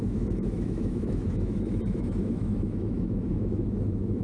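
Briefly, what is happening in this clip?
Steady low rumble of a moving vehicle, with a constant low engine hum and no letting up.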